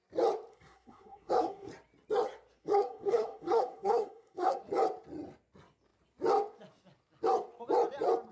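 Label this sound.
dog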